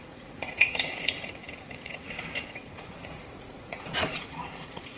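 Scattered light clicks and knocks from handling a bottle of Frank's RedHot Wings hot sauce while sauce is poured onto a chicken tender, the sharpest about half a second in. A bite into the sauced tender follows near the end.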